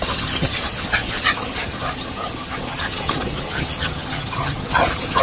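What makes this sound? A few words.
dog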